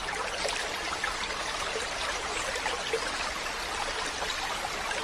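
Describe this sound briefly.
River water flowing: a steady, even rush with many small gurgles and splashes.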